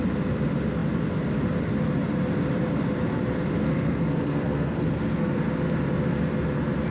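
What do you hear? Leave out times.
Airbus A319 cabin noise in climb after takeoff, heard at a window seat beside the wing: a steady rush of engine and airflow noise with a few faint steady tones running through it.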